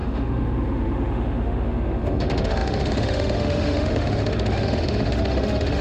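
Boat's anchor winch running loudly, hauling in the anchor rope and then the chain, with a steady, fast rattling drone.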